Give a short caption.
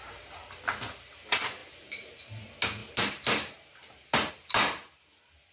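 Power drill running with its bit in the metal of a chainsaw crankcase; the motor's pitch dips and recovers several times as the bit bites.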